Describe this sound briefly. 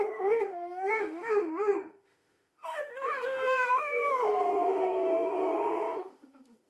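Bullmastiff 'talking'.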